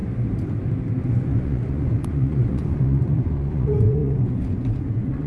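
Steady engine and road rumble heard from inside a moving vehicle travelling along a highway.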